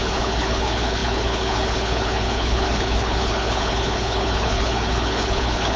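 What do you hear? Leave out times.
Steady machine hum with hiss, a low drone and one faint constant tone, like a fan or air-conditioning unit running.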